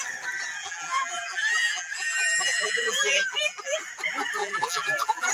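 A flock of hens and roosters clucking steadily, with a rooster crowing once in the middle.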